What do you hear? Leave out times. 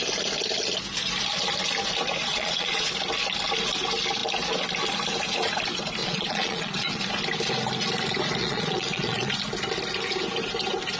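A few sharp knocks and clatters.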